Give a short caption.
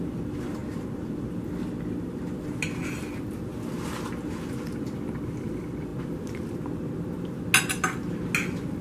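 A metal fork scraping and lightly clinking against a cutting board and ceramic salad plates as steak slices are laid out.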